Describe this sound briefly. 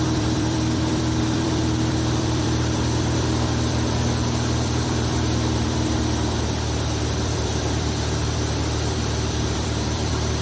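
Zlín Z-42 light aircraft's inverted six-cylinder piston engine and propeller running steadily.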